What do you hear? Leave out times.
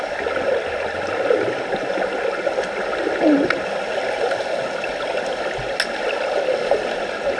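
Underwater hockey play heard from underwater: a steady muffled gurgling and bubbling of water churned by swimmers' fins and snorkel breathing, with scattered sharp clicks.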